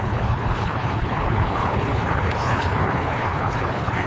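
Steady outdoor background rumble with a light hiss, with no distinct event and only a couple of faint ticks.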